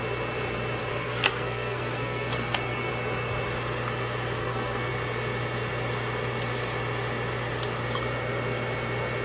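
Steady low hum of room background, with a few faint, widely spaced clicks from computer keyboard keys and a mouse button as a word is typed and a menu is opened.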